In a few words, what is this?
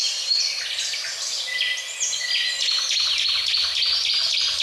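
electric motor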